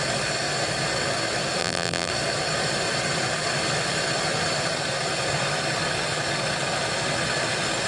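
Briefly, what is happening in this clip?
Hand-held propylene torch burning with a steady, even rushing hiss, its flame held on a padlock clamped in a vise to melt the lock's core.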